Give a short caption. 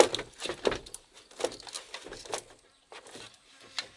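Hollow knocks and rattles on a bamboo raft floor as a fish is taken out of a woven bamboo fish trap and flaps on the slats.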